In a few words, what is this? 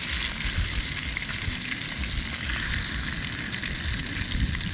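frying fish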